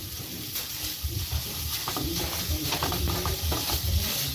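Wooden spoon scraping and breaking up raw ground pork sausage in a nonstick frying pan, with the meat frying in a little olive oil and sizzling softly.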